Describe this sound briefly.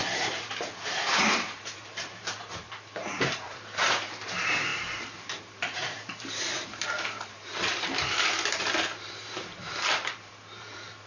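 Clear plastic packaging rustling and crinkling in irregular bursts, with small clicks, as a set of LED string lights is unwrapped and handled. A steady low hum runs underneath.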